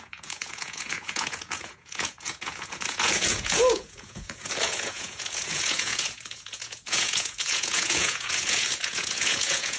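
Clear plastic packaging crinkling in a run of ragged rustles as it is handled and pulled open to unwrap a large squishy ball, loudest a little before the middle.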